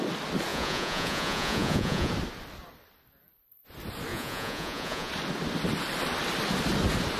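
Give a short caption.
Whitewater rapids rushing and churning around an inflatable kayak, mixed with wind buffeting the microphone.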